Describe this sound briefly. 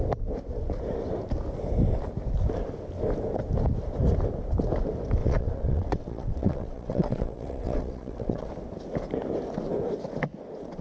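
Wind buffeting and handling rumble on a handheld camera carried by a walking hiker, with footsteps on a leafy dirt trail and a few sharp clicks.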